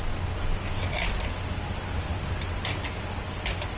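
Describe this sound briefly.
K'nex plastic levers and linkages clicking and knocking as the machine's input levers are moved by hand: about six separate clicks spread out.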